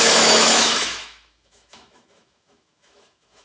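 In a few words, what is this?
jigsaw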